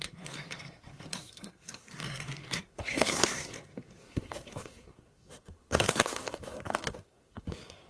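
Handling noise of toy packaging: cardboard and plastic rustling and crinkling, with scrapes and small knocks. There are two louder bursts, about three and six seconds in.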